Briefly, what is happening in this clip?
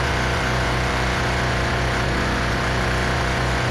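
Predator 212cc single-cylinder four-stroke engine running steadily and loudly, turning a propeller through an inboard shaft.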